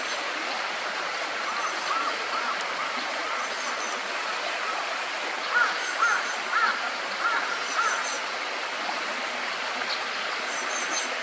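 Steady rush of flowing water, with two runs of short, quick repeated bird calls: one starting about one and a half seconds in, and a louder one in the middle.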